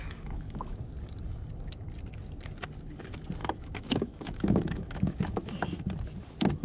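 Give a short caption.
A steady low rumble.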